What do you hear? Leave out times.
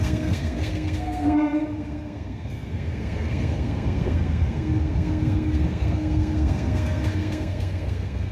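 Passenger train running past along the platform: a continuous low rumble and clatter of coach wheels on the rails.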